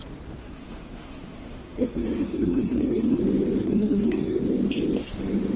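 A loud, even rushing noise like static starts abruptly about one and a half seconds in and cuts off shortly before the end, over a faint steady hiss.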